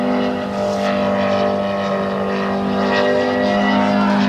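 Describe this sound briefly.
The radial engine of an RC model GeeBee R2 runs steadily in flight, its note wavering slightly as the plane manoeuvres.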